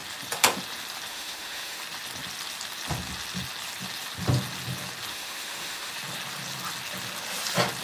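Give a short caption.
Chicken and spinach in a soy sauce and sake sauce sizzling steadily in a frying pan as the sauce reduces and the chicken is nearly cooked.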